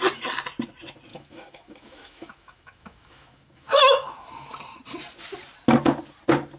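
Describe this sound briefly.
A man laughing in a quick run of short pulses.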